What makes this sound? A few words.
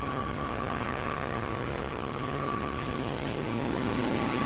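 turboprop airliner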